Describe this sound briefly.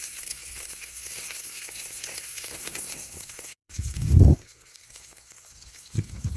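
Chorizo slices frying in oil in a Trangia frying pan: a steady sizzling hiss.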